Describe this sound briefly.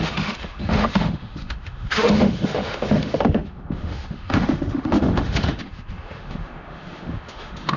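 Empty beverage cans and glass bottles clattering and clinking together as bags of collected empties are handled and loaded, with the plastic bags rustling. The clatter comes in uneven bursts.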